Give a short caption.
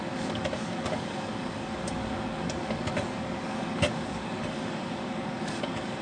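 Steady hiss and hum of a running desktop computer, with a faint steady tone and scattered small clicks.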